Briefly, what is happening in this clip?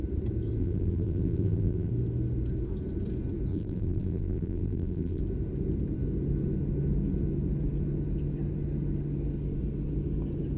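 Boeing 737-800's CFM56-7B jet engines heard from inside the cabin during engine start: a steady low rumble.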